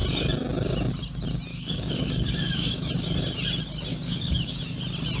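Many birds calling at once, a dense run of short high chirps and calls over a low steady rumble; the sound cuts off suddenly near the end.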